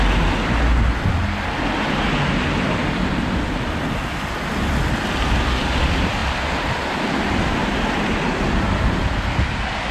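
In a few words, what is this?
traffic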